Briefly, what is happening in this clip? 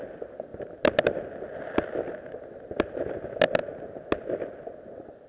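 Aerial fireworks going off.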